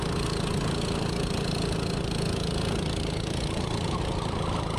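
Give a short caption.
Go-kart's small engine running steadily, its pitch rising and falling several times as it speeds up and slows down.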